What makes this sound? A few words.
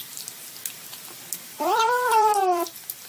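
cat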